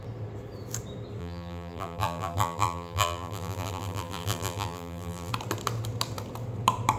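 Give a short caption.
Slime being handled and mixed with a metal spoon in a plastic tub.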